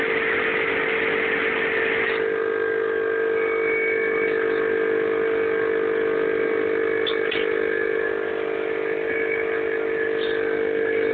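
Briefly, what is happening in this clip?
Steady electric motor hum of a hair wefting machine running without stitching.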